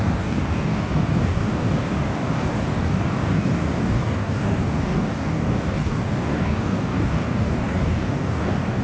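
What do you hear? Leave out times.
Large waterfall and river rapids running high with muddy floodwater, a steady rushing of water over rocks.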